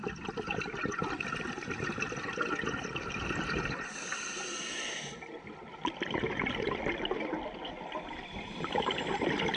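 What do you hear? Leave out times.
Scuba diver breathing underwater through a regulator.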